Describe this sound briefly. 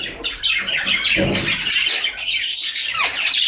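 Several caged canaries chirping and twittering over one another without a break, with a few sharp clicks scattered through.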